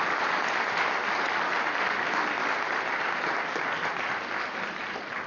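Audience applauding at the close of a talk: steady clapping that eases off near the end.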